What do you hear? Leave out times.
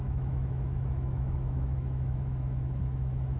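Steady low drone of engine and tyre-on-road noise heard inside a car's cabin while cruising at highway speed.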